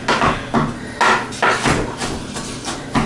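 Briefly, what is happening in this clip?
A chef's knife chopping roasted red pepper on a cutting board in a run of short, uneven knocks.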